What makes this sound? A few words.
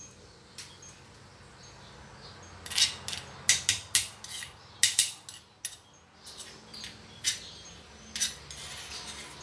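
spoon and mortar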